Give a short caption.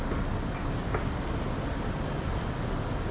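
Steady low rumble of a Mini Countryman car driving slowly through a crowded street, with the general hubbub of the street around it.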